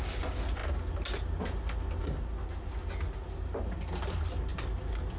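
Steady low rumble aboard a fishing boat, with a few scattered light clicks and knocks of tackle on deck.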